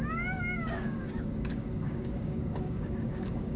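Steady low rumble inside a jet airliner's cabin on the ground. A little after the start, one high wavering cry rises and falls over about a second.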